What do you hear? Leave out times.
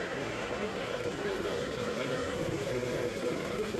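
Three-rail O-gauge model steam locomotive and its passenger cars running past on the layout track, a continuous mechanical rumble of motor and wheels on the rails.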